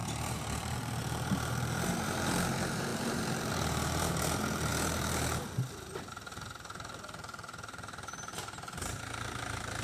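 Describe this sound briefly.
Mahindra 575 DI tractor's diesel engine running as it pulls a trailer loaded with earth through soft ground, its speed rising and falling.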